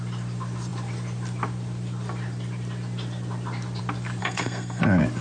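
Close-up soldering work on a small FPV camera board. A steady low electrical hum sits under faint scattered clicks of the iron, wires and board being handled, with a few sharper clicks and a short, louder sound near the end.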